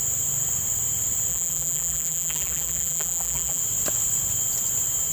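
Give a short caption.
Steady, high-pitched drone of a chorus of insects, with a few faint clicks.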